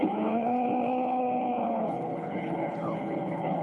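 Namahage performers' long, drawn-out howling shouts, one held for a couple of seconds, then a lower howl taking over.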